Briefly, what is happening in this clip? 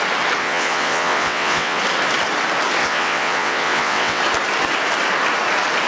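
Audience applauding steadily and continuously.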